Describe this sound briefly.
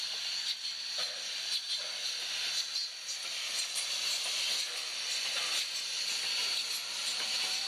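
Steam train in motion, hauled by Ww 644, a 4-6-4 tank steam locomotive: a steady loud hiss of steam and running noise, with scattered sharp clicks.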